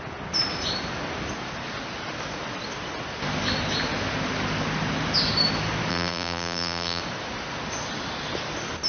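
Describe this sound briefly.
Small songbirds calling: scattered short, high chirps, many sliding downward in pitch, over a steady background hiss.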